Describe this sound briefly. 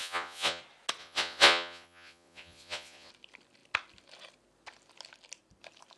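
Hands squishing and kneading raw ground beef mixed with chopped fat in a stainless-steel bowl.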